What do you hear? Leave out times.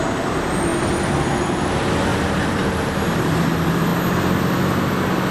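Heavy tractor diesel engines working under load as Claas Xerion 5000 tractors push and compact maize silage on the clamp with push blades.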